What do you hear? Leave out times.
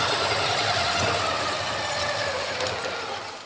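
Radio-controlled King Hauler dump truck's electric motor and gearbox whining as it drives.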